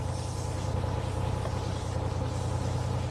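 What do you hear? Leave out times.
Fishing boat's engine running steadily, a continuous low hum.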